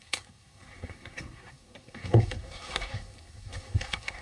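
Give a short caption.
Scissors snipping through a strip of foil-lined drink carton, with crinkling of the carton as it is handled.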